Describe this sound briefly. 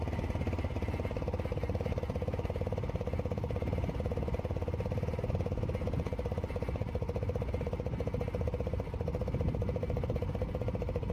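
Scooter's single-cylinder engine idling with an empty plastic bottle wired onto the exhaust outlet, giving a steady, rapid pulsing exhaust note. The bottle is a homemade trick meant to make the scooter sound like a Bullet motorcycle.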